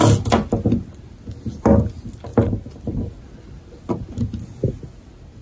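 Jewelry being handled on a table: a brief rustle at the start, a sharp knock about one and a half seconds in as a piece is set down, then scattered light clicks and taps of beads and metal pieces.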